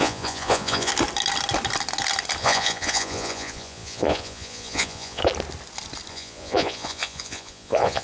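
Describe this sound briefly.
Mouth sounds of a person drinking through a straw.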